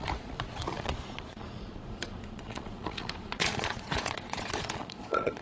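Handling of food and packaging during barbecue prep: crinkling and rustling with scattered light clicks, a busier patch of crackling a little past halfway, and one sharp clink near the end.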